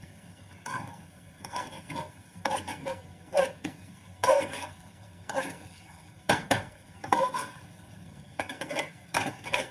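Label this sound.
stirring pan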